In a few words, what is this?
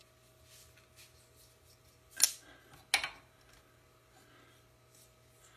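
garage door opener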